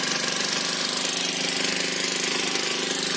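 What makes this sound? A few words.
boat engine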